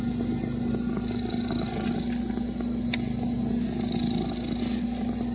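Domestic cat purring steadily, a continuous low rhythmic rumble close by.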